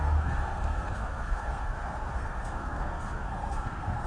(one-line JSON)
{"title": "l'viv, prospekt svobody - police et chants de noël", "date": "2013-01-15 22:56:00", "description": "Prospekt svobody. Traditionnal chants, ukrainian language\nSingers gather during the period of christmas to share their chants with the population. They walk back and forth on the square, on the melted crispy snow", "latitude": "49.84", "longitude": "24.03", "altitude": "278", "timezone": "Europe/Kiev"}